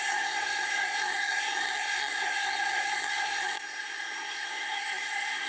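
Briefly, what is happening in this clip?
Refrigerator compressor, rebuilt as a small air compressor, running steadily while it charges its propane-bottle tank: an even hum with a high whine, the charge still building slowly.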